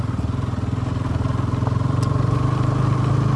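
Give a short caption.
Motorcycle engine running under way, its note easing off and picking up again with the throttle.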